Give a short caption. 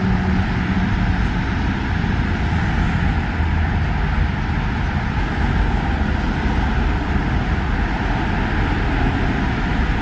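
Steady roar of road traffic on a busy city avenue.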